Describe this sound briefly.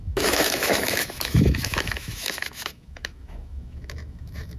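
Plastic packaging and paper crinkling and rustling as items are handled, in three short bouts with small clicks between them.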